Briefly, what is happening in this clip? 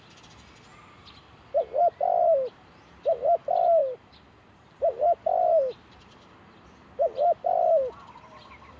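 Spotted dove cooing, a tethered decoy bird.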